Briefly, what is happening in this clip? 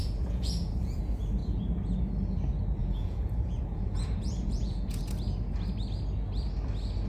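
Small birds chirping in short, scattered calls over a steady low background rumble.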